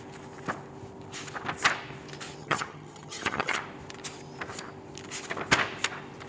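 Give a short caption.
Dry-erase marker strokes on a whiteboard.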